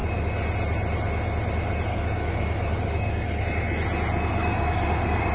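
WDG4 (EMD GT46MAC) diesel locomotive's 16-cylinder two-stroke engine running steadily while the locomotive stands. It makes a low rumble with a steady high whine above it.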